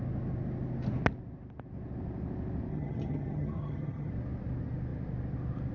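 Car engine and road noise heard from inside the cabin while driving: a steady low hum, briefly quieter just before two seconds in. A single sharp click comes a little over a second in.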